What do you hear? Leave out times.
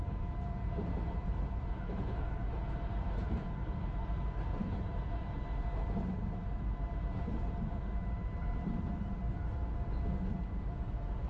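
Sangi Railway Hokusei Line 762 mm narrow-gauge electric train running, heard from inside the driver's cab: a steady low running rumble with a constant whine, and wheels clicking now and then over rail joints.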